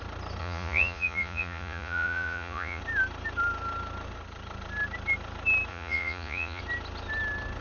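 Tractor engine running steadily at idle-like speed, a low even rumble, with scattered short high whistling chirps over it from about half a second in.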